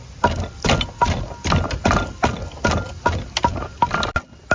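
A kitchen utensil striking wood in a steady rhythm, about two or three sharp knocks a second, each with a short ring, as food is prepared.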